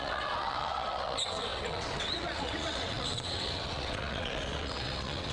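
Basketball game in a gymnasium: a ball bouncing on the hardwood court, with sneaker squeaks, over steady crowd chatter.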